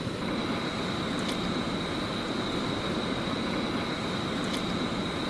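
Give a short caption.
Steady rushing of a mountain stream's flowing water, with a thin steady high-pitched tone above it.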